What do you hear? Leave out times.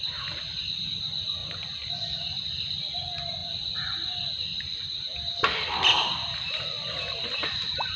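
Steady high-pitched insect drone over river ambience, with short animal calls scattered through.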